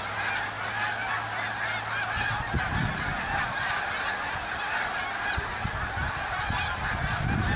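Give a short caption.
A large flock of snow geese flying overhead, honking continuously as a dense, overlapping chorus of many birds calling at once.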